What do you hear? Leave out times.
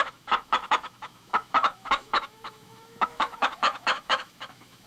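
Hens clucking in rapid runs of short clucks, grouped in bursts with brief gaps between them.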